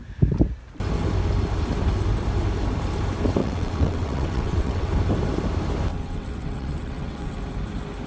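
A catamaran's engine running steadily while the boat motors along, heard as a continuous low hum under a broad rushing noise.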